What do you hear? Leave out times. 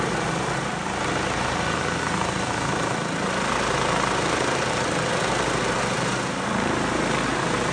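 Eurocopter EC135 helicopter hovering close by, its rotor and turbine loud and steady.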